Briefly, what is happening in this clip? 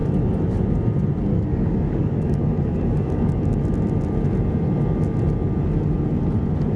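Airbus A321 turbofan engines heard from the cabin over the wing during the takeoff run: a steady loud rumble with whining engine tones, some of which rise in pitch as the engines spool up.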